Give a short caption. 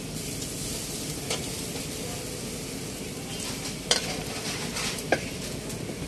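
Salmon fillets sizzling steadily on a wire grill over charcoal. A few sharp clicks come from metal tongs on the grate.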